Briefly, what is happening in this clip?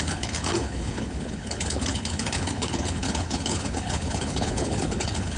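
Race engines idling loudly and steadily at a drag strip's starting line, from a no-prep drag pickup truck and a car staged side by side.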